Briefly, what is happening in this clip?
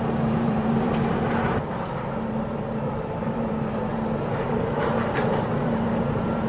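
Remote-control excavator's electric motors running steadily with an even hum while it works its boom, with a few short clicks and rattles.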